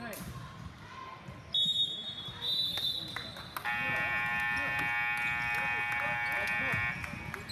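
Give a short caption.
Basketball game sounds in a gym hall: a ball being dribbled on the court and voices of players and spectators.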